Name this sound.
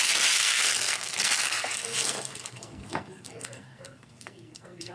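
card wrapper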